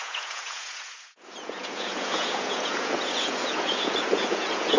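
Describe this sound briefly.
Outdoor shore and sea sound in three stretches. First a soft airy hiss with a few faint bird calls.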